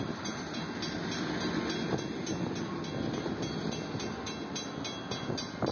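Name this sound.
freight train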